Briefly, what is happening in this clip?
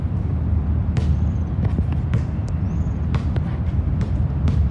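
Basketball bouncing on an outdoor hard court: about ten sharp thuds at uneven intervals.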